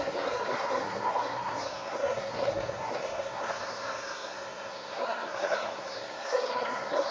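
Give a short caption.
Dogs barking over a steady background of people talking.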